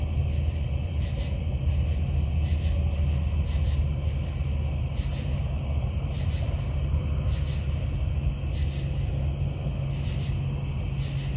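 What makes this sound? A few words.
industrial plant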